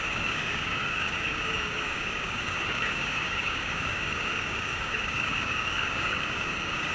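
Steady rushing noise of river water flowing around an inflatable raft, mixed with wind on the microphone, even in level throughout.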